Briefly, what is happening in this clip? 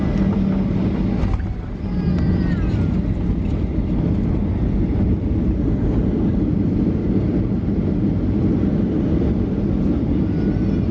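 Steady low rumble of a Boeing 737's engines and rolling wheels, heard inside the cabin as the jet moves along the ground after landing.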